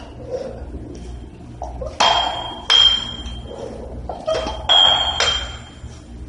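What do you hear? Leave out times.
Metal dumbbell plates on threaded bars clinking as they are lifted: about four sharp clinks in two pairs, each with a short metallic ring.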